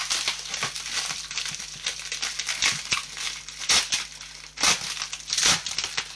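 Clear plastic packaging bag crinkling and crackling as it is pulled open and handled to get a product out, with irregular sharp crackles.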